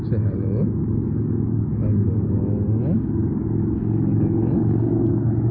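Steady low mechanical hum of a chairlift in motion, with faint voices talking now and then.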